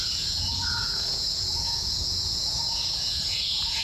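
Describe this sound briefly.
Steady, high-pitched forest insect chorus.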